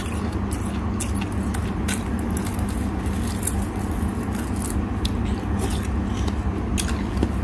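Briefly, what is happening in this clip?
Defrosted freezer frost being bitten and chewed: a continuous run of small crisp crunches with a couple of sharper cracks, over a steady low hum.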